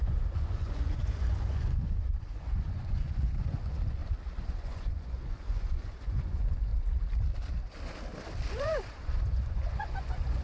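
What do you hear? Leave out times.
Wind buffeting the microphone in a steady, gusting rumble, over sea waves washing against the rocks below.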